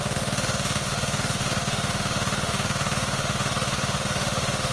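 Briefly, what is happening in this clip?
A small engine running steadily at a constant speed, without a break, at the spot where rice grain is being winnowed.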